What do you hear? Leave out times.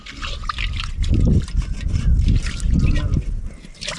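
Water splashing and dripping in a metal basin as hands wash and rub in it, with several low rumbling bursts.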